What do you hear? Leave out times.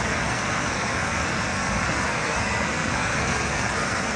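Steady rushing of Myrtle Falls, a waterfall cascading down a narrow rock gorge.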